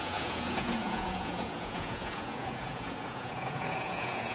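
Lionel electric toy trains running on three-rail tinplate track: a steady rumble and rattle of wheels on the rails with a faint motor hum. A faint higher whine comes in near the end.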